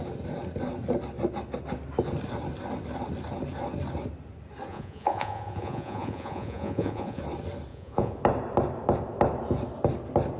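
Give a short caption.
Wooden pestle beating and churning thick blended bean paste in a wooden mortar to whip akara batter.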